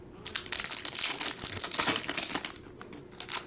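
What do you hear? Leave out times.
Foil trading-card pack wrappers being torn open and crinkled by hand, in repeated bursts with short pauses between them.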